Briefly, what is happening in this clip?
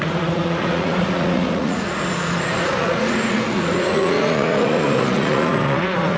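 Several rallycross saloon cars racing past together, their engines revving up and down through the gears, with pitches overlapping.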